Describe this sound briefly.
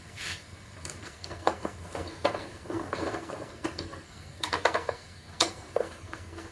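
Irregular plastic clicks, knocks and scrapes as an iRobot Roomba robot vacuum is taken apart with a cross-head screwdriver: screws turned out and plastic housing parts lifted off and set down on a table.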